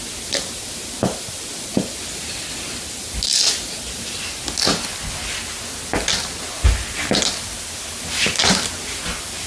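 Toys being handled and put into a cardboard box: scattered light knocks and clicks with a few short rustles.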